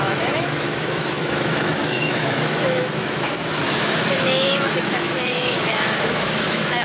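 Steady din of city street traffic, motor vehicles running, with people talking in the background.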